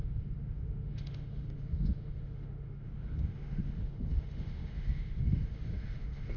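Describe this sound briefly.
Wind buffeting the microphone as a steady low rumble, with a few light clicks from handling the rod and spinning reel.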